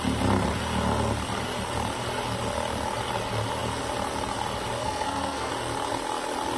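Black & Decker cordless reciprocating saw running steadily as its blade cuts through a thick tree branch, with a heavier low rattle that eases off about a second in.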